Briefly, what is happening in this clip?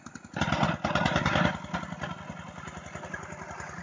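Two-wheel walking tractor's single-cylinder diesel engine chugging steadily under load as its cage wheels till muddy paddy soil.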